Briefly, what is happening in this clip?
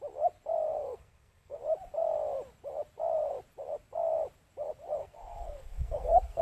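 Spotted doves cooing.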